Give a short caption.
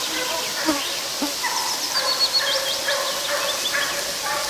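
Russian hounds giving tongue on a trail: a faint, continuous run of repeated yelping bays.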